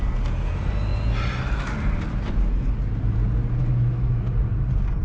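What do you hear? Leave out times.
Steady low rumble of engine and road noise inside a 2004 Volkswagen Golf's cabin while it is driven.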